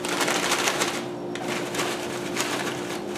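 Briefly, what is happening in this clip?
Crinkling and rustling of a foil potato-chip bag being handled, a dense run of small irregular crackles over a steady low hum.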